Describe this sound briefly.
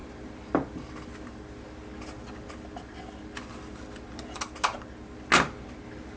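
Small knocks and clicks of hands, a tool and plastic model parts being handled while masking tape is laid along a plastic model ship's deck edge.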